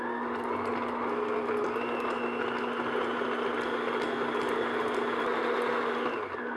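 Electric stand mixer running on medium speed, its paddle beating softened butter in a glass bowl: a steady motor hum and whine that spins up just after the start and stops shortly before the end.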